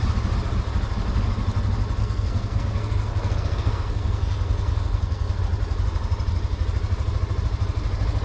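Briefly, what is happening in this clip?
Yamaha FZS V3 motorcycle's single-cylinder engine running steadily at idle while the bike creeps along at walking pace.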